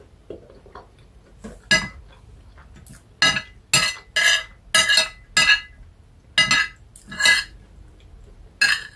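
Metal spoon clinking against a ceramic plate as food is scooped up: about a dozen sharp clinks in quick, uneven succession, starting about one and a half seconds in.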